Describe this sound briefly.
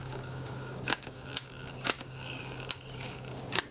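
Manual caulk gun clicking as its trigger is squeezed again and again to push out a bead of sealant.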